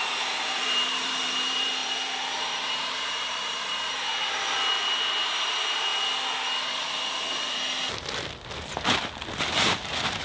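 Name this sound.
leaf blower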